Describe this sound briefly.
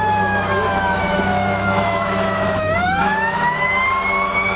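Fire engine siren wailing.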